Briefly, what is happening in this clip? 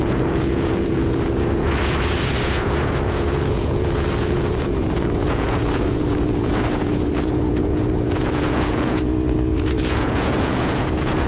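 Lexmoto LXR 125's single-cylinder 125 cc four-stroke engine running at a steady cruise, its pitch drifting only slightly, with gusty wind rush over the microphone.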